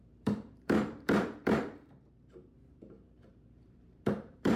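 Mallet striking a mortise chisel, chopping a mortise in wood: four sharp blows in quick succession about half a second in, then two more near the end.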